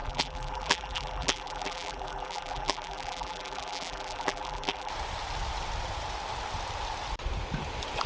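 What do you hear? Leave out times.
Outdoor ambience: a steady rushing noise with a steady hum.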